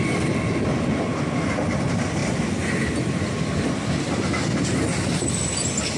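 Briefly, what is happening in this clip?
Bombardier AGC regional multiple unit pulling into a station and passing close by, growing steadily louder as it comes.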